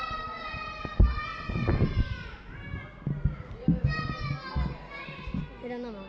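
A child's high voice holding one long note for about three seconds, then a run of shorter sung or called phrases. A single sharp knock comes about a second in.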